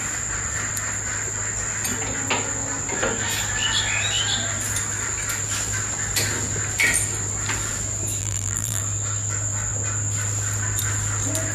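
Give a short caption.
Outdoor ambience: a steady high-pitched insect drone over a low steady hum.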